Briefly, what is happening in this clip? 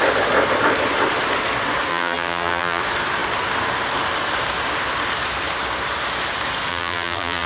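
Lionel model freight train rolling past on metal track.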